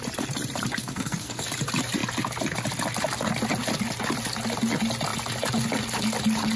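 Apple cider vinegar poured from a plastic bottle into a cooler of brine, a continuous splashing pour into the liquid.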